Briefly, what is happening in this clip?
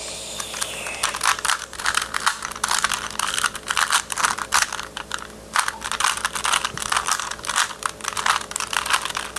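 Plastic 3x3 Rubik's cube being turned quickly by hand during a solve: rapid runs of clicking and clacking as the layers turn, broken by a few short pauses.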